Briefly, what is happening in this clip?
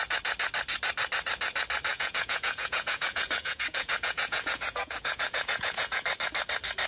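Handheld spirit box sweeping through radio frequencies.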